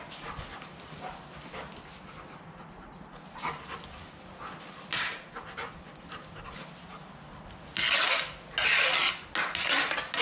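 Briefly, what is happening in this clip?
Black Labrador playing with a hockey stick on a concrete garage floor: scattered clicks and scrapes from its claws and the stick blade on the concrete.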